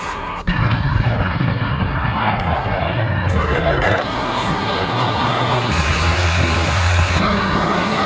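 Twin jet engines of a Sukhoi Su-57 fighter running at high power for takeoff, the noise cutting in suddenly about a second in and then holding loud and steady, its tone shifting a few times.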